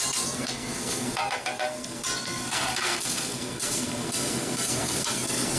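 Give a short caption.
Metal spatula scraping and clicking on a flat-top steel teppanyaki griddle as rice and egg sizzle.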